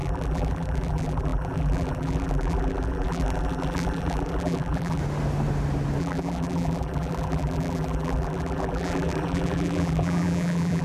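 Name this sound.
car engine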